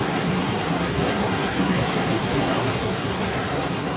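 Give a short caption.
Boat engine running steadily with a low drone, over the wash of water and wind on the microphone.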